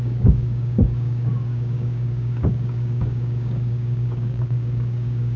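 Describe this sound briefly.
A steady low electrical-sounding hum, with a few short knocks and clinks as a glazed cup is picked up and scooped from with a metal spoon.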